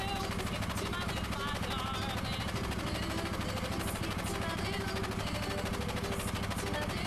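An engine running steadily with a fast, even pulsing throb.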